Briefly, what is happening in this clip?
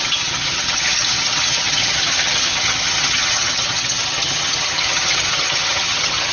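Green banana slices deep-frying in hot oil in a cast-iron skillet.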